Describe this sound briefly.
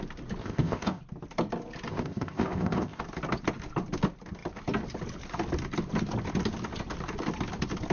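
Boat engine running steadily under a loud, crackling rush of wind and water.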